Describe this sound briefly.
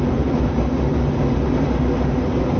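Steady cabin noise inside an Airbus A319 climbing out after takeoff: a low rumble of engines and airflow with a steady hum running through it.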